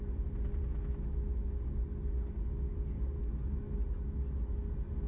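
Cabin noise of a Boeing 737 MAX 8 taxiing, heard from inside: a steady low rumble with a constant hum from its CFM LEAP-1B engines at taxi power.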